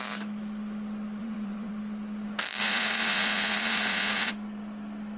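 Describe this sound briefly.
MIG welder tack-welding a steel lever extension.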